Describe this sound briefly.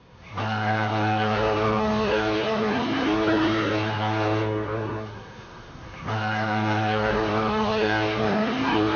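Two different cruise ship horns, each sounding three long blasts.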